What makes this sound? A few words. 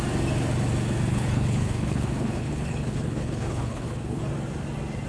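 vehicle engine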